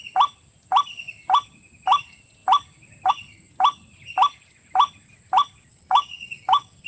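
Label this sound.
bird call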